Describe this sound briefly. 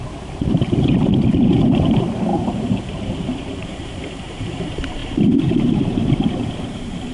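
Scuba diver's regulator breathing underwater.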